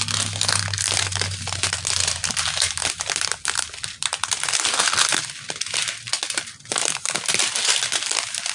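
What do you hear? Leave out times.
Small clear plastic bags of diamond-painting drills crinkling as they are handled and shuffled in the hands. Two long stretches of crinkling with a short pause between.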